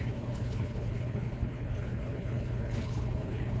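A steady low rumble with a constant hum, even throughout and without distinct events, of the kind PANN files as vehicle noise.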